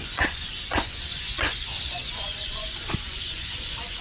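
Three sharp wooden knocks about half a second apart, then a fainter fourth about three seconds in: a wooden baton striking a blade set in a log, splitting firewood into kindling.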